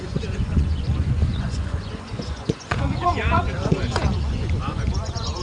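A football being kicked on a grass pitch during a passing drill: sharp thuds of boot on ball, one a fraction of half a second in and another about two and a half seconds in, over a low outdoor rumble.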